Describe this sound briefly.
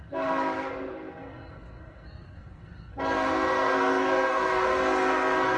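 Multi-chime air horn of a CSX GE ET44AH locomotive blowing a string of blasts as the train approaches, the pattern locomotives sound for road crossings. About seven blasts, mostly short.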